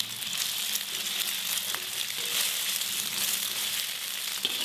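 Beaten egg frying in hot oil in a wok, a steady sizzle, with a metal spatula scraping and tapping the pan now and then as it scrambles the egg.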